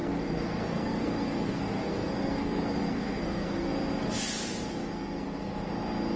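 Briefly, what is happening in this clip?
R46 subway car standing with its doors open, its onboard equipment giving a steady, pulsing mechanical hum.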